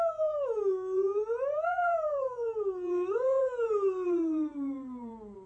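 A woman's singing voice holds one unbroken note that starts high and slides downward, rising briefly twice along the way before gliding steadily down to a low pitch near the end. It is a high-to-low vocal slide exercise.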